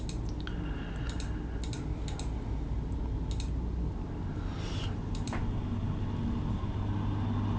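Scattered short, sharp clicks from operating a computer while stepping back through in-page search matches, over a faint steady low hum.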